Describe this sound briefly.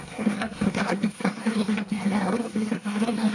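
Chopped garlic and green chillies sizzling in hot oil in a large aluminium pot, with a spatula scraping and knocking against the pot as it is stirred many times. A steady low hum runs underneath.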